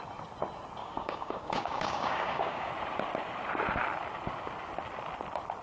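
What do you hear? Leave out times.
Aerial fireworks display: shells bursting in sharp bangs at irregular intervals.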